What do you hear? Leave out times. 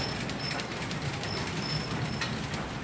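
Station platform canopy and fittings rattling steadily as the earthquake shakes the structure, with many small clicks, short high squeaks and a low rumble underneath.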